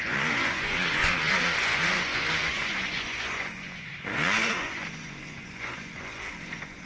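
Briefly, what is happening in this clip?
Dirt bike engine heard on board while riding a dirt track, its revs rising and falling with the throttle.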